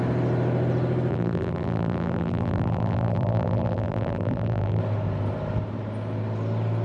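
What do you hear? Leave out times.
ACA Allertor 125 rotating outdoor warning siren sounding its steady Alert tone on a monthly test, with several tones held together.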